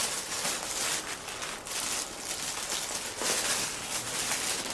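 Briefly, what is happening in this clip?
A thin plastic shopping bag crinkling and rustling in irregular bursts as cats push their heads into it and paw at it, with sharper crackles and a few short pauses.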